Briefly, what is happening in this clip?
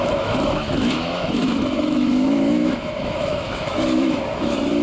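Dirt bike engine running on a rocky trail.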